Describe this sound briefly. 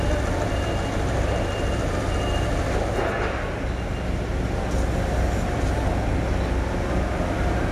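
Steady drone of diesel machinery at a quay: a moored fish carrier ship, its deck crane and a forklift.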